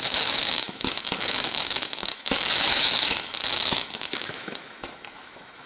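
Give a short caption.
Consumer fireworks and firecrackers going off close by, a rapid uneven mix of crackling and sharp bangs.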